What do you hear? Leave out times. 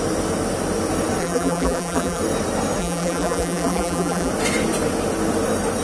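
Steady background noise at a street-food griddle stall.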